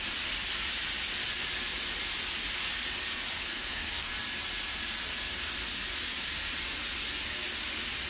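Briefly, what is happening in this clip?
Several model trains running together on sectional track.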